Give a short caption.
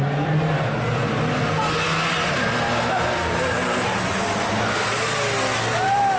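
Trabant P60 rally car's two-stroke two-cylinder engine driven hard, its pitch climbing and dropping again and again as it accelerates and shifts gear.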